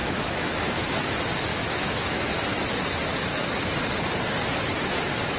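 Falling water rushing steadily: a loud, even hiss that does not change.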